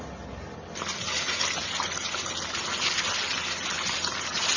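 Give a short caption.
Whole mackerel frying in hot oil in a pan.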